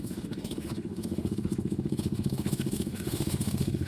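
An engine running steadily: a low hum with a rapid, even beat.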